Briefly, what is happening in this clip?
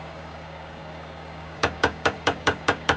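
Small hand work with metal hardware on a wooden ornament: a quick, even run of about nine light clicks.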